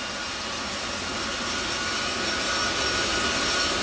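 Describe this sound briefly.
Jet engines of a parked U.S. Air Force C-17 Globemaster III running on the ground.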